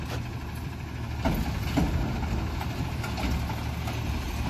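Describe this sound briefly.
Front-loading garbage truck with a Curotto-Can automated arm emptying recycling carts: its diesel engine runs steadily under repeated clanks and bangs of carts being lifted, shaken and set down, with a couple of short air hisses.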